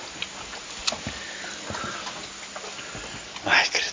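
Brown bear eating watermelon and apples: scattered wet chewing and clicking sounds, with a louder short noise near the end.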